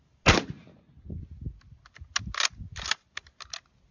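A single rifle shot from a Mosin Nagant 91/30 firing 7.62×54R without a muzzle brake, about half a second in, with a short echo. It is followed by a run of metallic clacks and clicks over the next couple of seconds as the bolt is worked to chamber the next round.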